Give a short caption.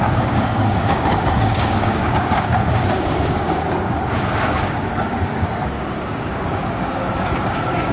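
Karlsruhe high-floor articulated trams running on street track: wheels rumbling and clattering over the rails.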